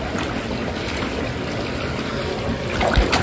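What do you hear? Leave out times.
Water trickling and churning in a tank crowded with tilapia.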